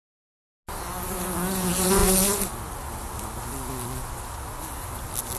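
Honeybees buzzing around an open hive, starting about half a second in. A louder buzz swells about one and a half seconds in, then fades back into the steady hum.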